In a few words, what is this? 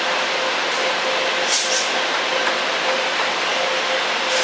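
train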